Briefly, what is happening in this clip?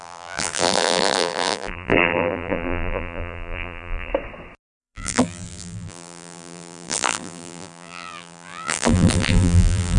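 Slingshot shots with flat rubber bands.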